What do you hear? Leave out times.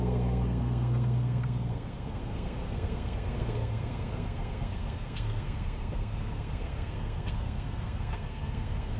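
Straight-piped Peterbilt 389 semi's diesel engine heard from inside the cab.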